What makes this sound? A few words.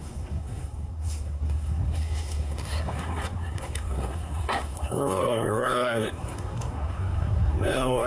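truck door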